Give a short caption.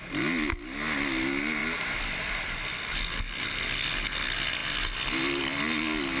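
Motocross dirt bike engine at race pace, heard close from an onboard camera, revving up and down again and again through the gears.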